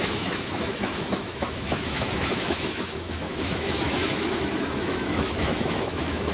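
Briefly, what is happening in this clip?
Freight train cars rolling past close by.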